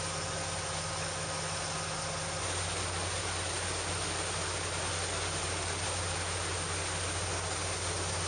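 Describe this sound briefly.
Motor cruiser's engine running steadily under way, a constant drone under the rush of wind and water.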